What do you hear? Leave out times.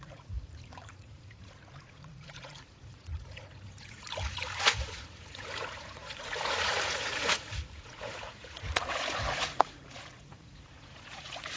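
Water splashing and sloshing in irregular bursts as a nylon cast net is swished and dunked in shallow muddy water to rinse it.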